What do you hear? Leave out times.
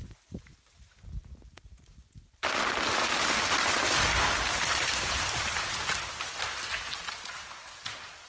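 A big white fir crashing down through the surrounding trees.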